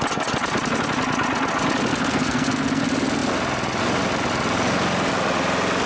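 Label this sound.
snow blower engine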